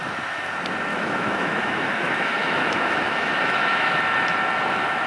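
Boeing 737-800 jet aircraft's turbines running on the ground: a steady whine of a few held tones over a broad rushing noise, growing slightly louder about half a second in.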